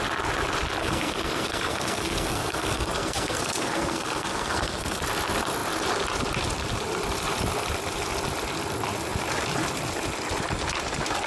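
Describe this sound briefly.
Mountain bikes rolling over a rough dirt trail: tyres crunching on gravel with steady small clicks and rattles from the bikes.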